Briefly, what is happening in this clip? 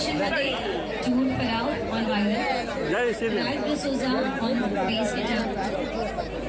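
Chatter of many people talking at once around tables, with overlapping voices and no single voice standing out.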